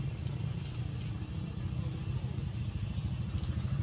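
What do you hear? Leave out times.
A motor engine running steadily with a low drone that does not let up.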